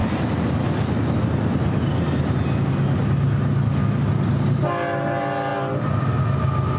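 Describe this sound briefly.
BNSF double-stack intermodal freight train passing close: a steady rumble with wheel clatter.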